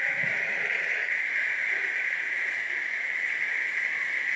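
Steady hiss of hail and rain falling on grass, with a faint low thump about half a second in.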